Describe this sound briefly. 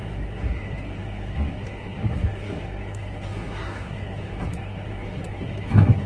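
Aquarium aeration: steady low hum of an air pump with fine bubbling from an airstone in the tank. A few soft low thumps break in.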